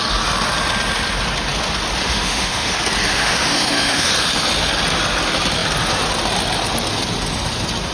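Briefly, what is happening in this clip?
Märklin model trains running on metal M-track.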